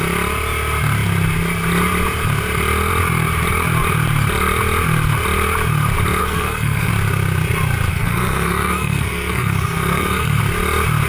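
Small dirt bike engine running at low speed, heard from a handlebar-mounted camera, its note surging and dropping every half second or so as the throttle is worked.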